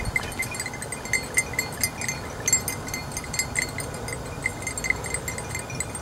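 Small bell on a hunting hound's collar ringing faintly, in quick uneven jingles, as the dog moves through the scrub; the tinkling lets the hunter follow where the dog is working.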